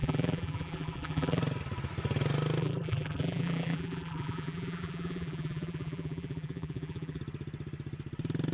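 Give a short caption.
Small youth dirt bike's engine running at low revs.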